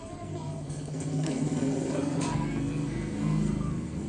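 A motor vehicle engine running and growing louder, with indistinct voices in the background.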